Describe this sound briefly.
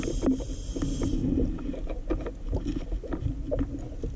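Scuba diver breathing through a regulator underwater.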